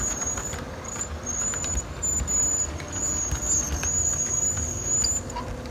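Model train running on the layout track: a thin high-pitched whine that comes and goes, over light scattered clicking of wheels on the rails, stopping about five and a half seconds in.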